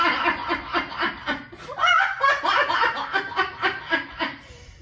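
Young women laughing in quick rhythmic bursts; the laughter breaks off about one and a half seconds in, starts up again, and trails off near the end.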